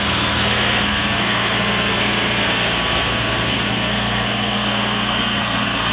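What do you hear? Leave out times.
Diesel engine of a Case backhoe loader running steadily as the rear bucket digs.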